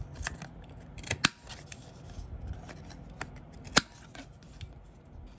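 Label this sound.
corner punch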